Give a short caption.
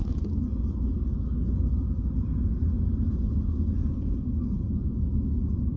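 A bus driving, its engine and road rumble heard from inside the cabin as a steady low drone.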